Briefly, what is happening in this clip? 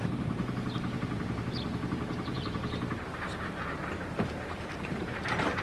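Outdoor ambience picked up by a camcorder microphone.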